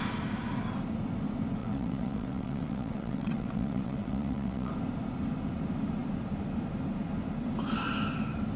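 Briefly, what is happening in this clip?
Rear cars of a loaded CSX coal train, steel-wheeled hoppers rolling over the rails, making a steady low rumble as they pull away.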